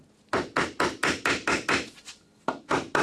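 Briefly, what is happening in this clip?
Hammer tapping on a wooden block set on the top edge of a windshield glass, driving the glass down into its rubber seal in the steel frame.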